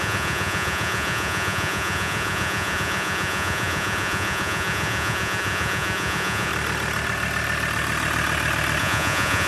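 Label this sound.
diesel engine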